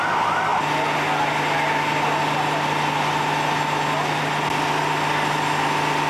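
Emergency vehicle siren on a fast yelp, quick rising-and-falling sweeps, until about half a second in. There the sound changes abruptly to a steady engine hum and a held high tone, with slower siren wails faintly underneath.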